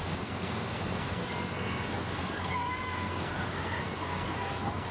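Motorboat running fast over open water: a steady rush of wind, engine and water spray.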